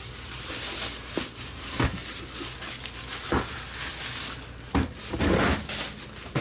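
Plastic wrapping crinkling as a plastic pet food feeder is pulled out of its bag and turned over, with several sharp knocks of the plastic unit being handled. The loudest stretch, a cluster of rustles and knocks, comes about five seconds in.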